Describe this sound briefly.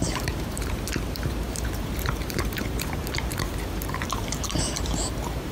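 Corgi chewing, a steady run of small sharp crunching clicks from its mouth.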